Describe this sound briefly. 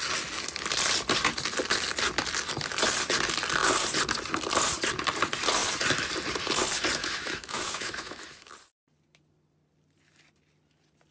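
A hand squeezing bubbly foam slime in a plastic tub.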